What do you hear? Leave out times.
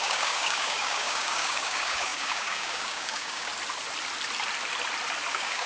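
Stream rushing over stones, a steady, even water noise.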